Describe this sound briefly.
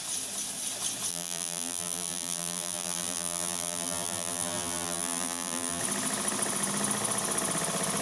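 Small lathe-built single-cylinder steam engine running on steam from a homemade boiler, with rapid, even chuffing and hissing.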